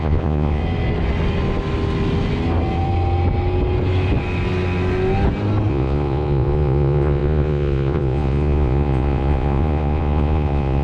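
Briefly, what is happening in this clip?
Motorbike engine running while riding on the road.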